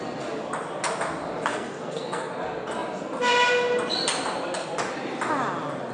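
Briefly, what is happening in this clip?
Table tennis balls clicking on tables and bats, many short sharp knocks from rallies at several tables. Under them is a steady hum of voices.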